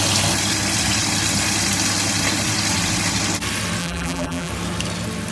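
Soy-and-vinegar adobo marinade being poured from a bowl into a hot frying pan of browned chicken drumsticks, liquid splashing into the sizzling pan, over a steady low hum.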